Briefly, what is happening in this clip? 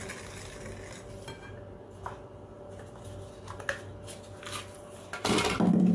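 Wire balloon whisk scraping and clicking against a glass mixing bowl as flour is beaten into a thick wet batter, in quick irregular strokes.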